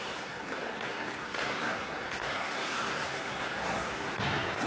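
Ice hockey in play: sharp clacks of sticks and puck, three times, the loudest a little over four seconds in, over a steady scrape-and-hiss of skates on the ice and voices calling out in the rink.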